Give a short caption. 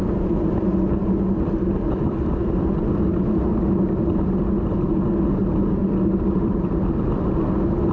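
Steady wind rush over the microphone of a bike-mounted action camera, with road-bike tyre hum on asphalt at racing speed; a steady low hum runs under the rush throughout.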